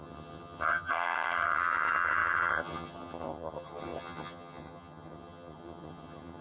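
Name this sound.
rooster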